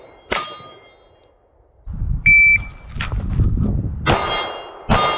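Two pistol shots under a second apart, each followed by a steel target ringing. About two seconds in, a shot timer gives one short start beep, followed by rustling movement as the shooter spins around. Near the end come two more pistol shots with steel ringing.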